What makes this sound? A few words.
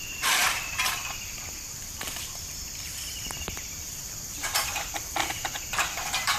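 motorcycle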